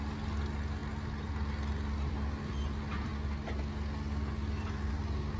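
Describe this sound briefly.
Old heavy machinery engines running steadily.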